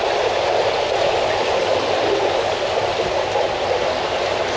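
Steady rushing of flowing water, an even hiss with no separate splashes.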